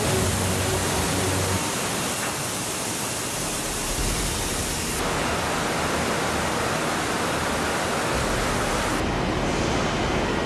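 Steady rushing hiss of car-factory air handling and machinery around the paint booths, with a low hum in the first two seconds. It changes abruptly in tone three times, about two, five and nine seconds in.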